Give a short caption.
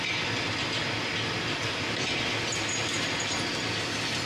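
Part of a concrete-framed building collapsing during demolition.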